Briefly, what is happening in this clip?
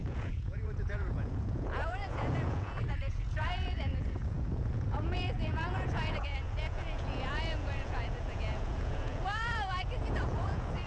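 Heavy wind buffeting the camera microphone under an open tandem parachute, a constant low rumble. Over it come voices talking and calling out, with several rising exclamations.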